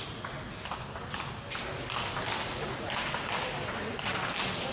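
Table tennis rally: the ball clicking sharply off the bats and table, about two hits a second, louder from about halfway through as the players trade strokes from farther back.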